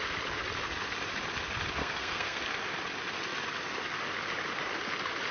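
Steady hiss of water, even throughout, with a low rumble that fades out about one and a half seconds in.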